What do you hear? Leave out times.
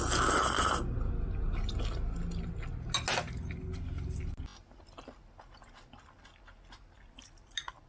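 A person eating cold thin noodles dipped in soy sauce close to the microphone: chewing and a few short slurps, with small clicks in between.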